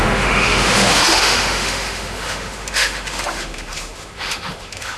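Bathwater splashing and sloshing in a tub, with a gasp, as a woman comes up out of the water. There is a second surge of splashing about a second in, then it dies down to trickling and small splashes.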